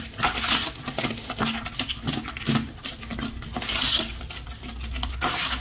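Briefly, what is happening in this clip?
Watery drywall plaster being stirred by hand in a plastic bucket.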